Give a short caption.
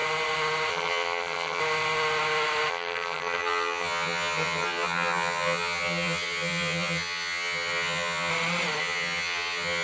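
DJI FPV drone's motors and propellers buzzing in flight, the pitch wavering up and down continually as the throttle changes.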